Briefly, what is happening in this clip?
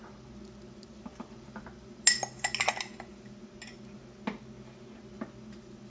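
Kitchen handling sounds as spices are measured into the idle food processor: sharp clinks, taps and short scrapes of a metal-lidded spice jar and utensils against the plastic bowl. They come in irregular clusters with pauses in between.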